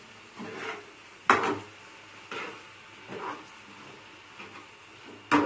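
Metal spatula stirring and scraping saag and minced meat around a frying pan, with softer scrapes between two sharp knocks against the pan, one about one and a half seconds in and another near the end.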